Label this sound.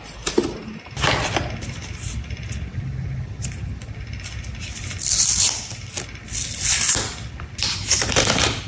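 plastic film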